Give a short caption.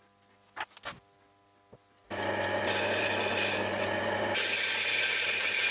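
Metal lathe taking a cut on a spinning bronze worm-wheel blank: a steady rasping cutting noise over the hum of the lathe motor.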